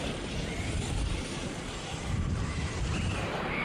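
Wind buffeting the microphone, with the whine of an electric radio-controlled monster truck's motor in the distance, which rises near the end.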